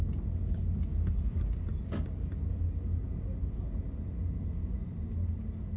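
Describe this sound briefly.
A car driving: a steady low rumble of engine and road noise.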